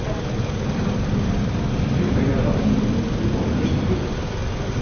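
Steady background noise of an open gym, with indistinct voices in the background.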